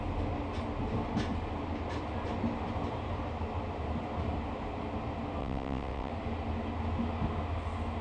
內獅村, Shihzih Township - Chu-Kuang Express
Chu-Kuang Express, Train in the mountains, Inside the train
Zoom H2n MS+XY
Pingtung County, Shi-Zi Township, 屏147-1鄉道, September 2014